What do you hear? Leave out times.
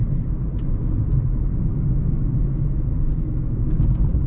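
Cabin noise of a 2009 Hyundai i20 on the move: a heavy low road and tyre rumble with its 1.25-litre petrol engine running.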